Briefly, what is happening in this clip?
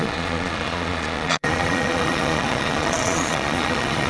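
Milling machine running steadily while a twist drill bores holes in a metal block, a constant machine hum with a faint steady whine.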